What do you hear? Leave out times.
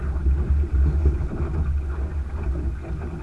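Wind buffeting the microphone and water rushing along the hull of a Thistle sailing dinghy under way.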